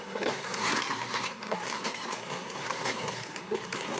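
A bag rustling and crinkling as it is handled, with several sharp clicks and taps mixed in.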